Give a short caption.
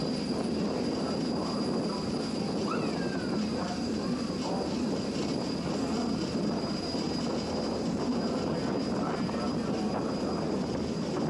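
Ferryboat's diesel engine running steadily underway.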